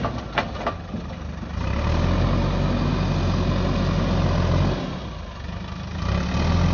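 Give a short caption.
JCB backhoe loader's diesel engine running under load as the machine drives up out of the river.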